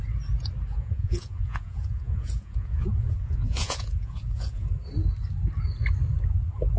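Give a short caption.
A macaque eating ripe mango: scattered small wet clicks and smacks of chewing over a steady low rumble.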